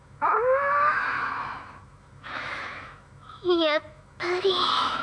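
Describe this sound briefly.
A woman's breathy sighs and soft moans without words: about five in a row with short pauses between, the first the longest.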